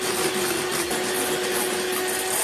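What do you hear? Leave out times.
Electric hand mixer running steadily, its twin beaters whipping chilled full-fat cream in a glass bowl as the cream thickens toward stiff peaks.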